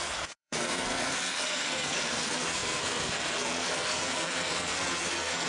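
Large six-rotor crop-spraying drone hovering and lifting off under load, its rotors making a steady multi-toned hum. The sound cuts out briefly under half a second in, and a few low thumps come near the end.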